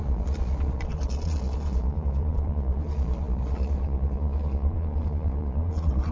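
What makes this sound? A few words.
car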